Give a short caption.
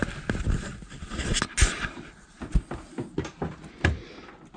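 Hands fitting a battery monitor display cable and its small plug into a plastic instrument panel: a scattered run of small clicks, knocks and rubbing sounds.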